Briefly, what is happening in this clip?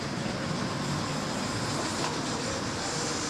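Belt-driven steam-powered sawmill running: steam hiss under a steady ringing whine that sways slowly in pitch.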